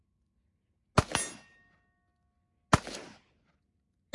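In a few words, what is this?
rifle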